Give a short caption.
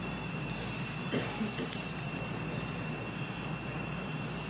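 Insects droning steadily in two high, unchanging tones.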